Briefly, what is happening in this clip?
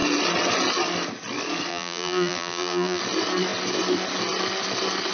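Handheld immersion (stick) blender running on its lowest setting, whirring steadily as it mixes a thick liquid in a plastic bowl.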